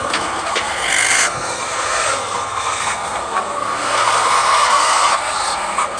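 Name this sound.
chicken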